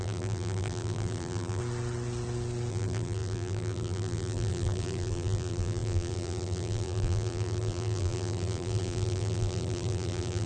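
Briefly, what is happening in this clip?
High-voltage electric current arcing through a wooden board as it burns branching Lichtenberg figures into the wood, giving a steady electrical hum with a constant crackling sizzle.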